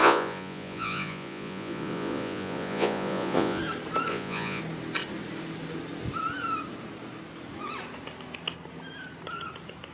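Pink plastic crate knocking and scraping on paving tiles as a small monkey climbs on and pushes it. The loudest knock comes right at the start, with lighter knocks a few seconds later. Short high chirps come and go throughout.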